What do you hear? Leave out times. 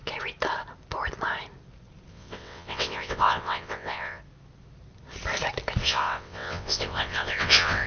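A woman whispering close to the microphone, in short runs of words with pauses between them.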